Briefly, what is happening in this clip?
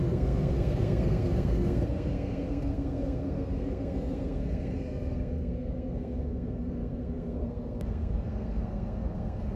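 Jeep Wrangler driving on the highway, heard from inside the cabin: a steady engine and tyre rumble with a hum.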